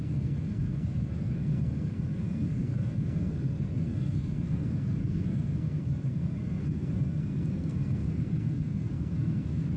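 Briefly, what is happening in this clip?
Steady low rumble of a Boeing 737 Next Generation airliner's CFM56-7B engines and rushing airflow, heard from inside the cabin over the wing while the aircraft climbs after takeoff.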